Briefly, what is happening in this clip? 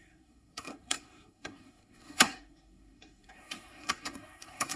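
Plastic and metal clicks and clunks of a Technics RS-B965 cassette deck being handled as a cassette is loaded.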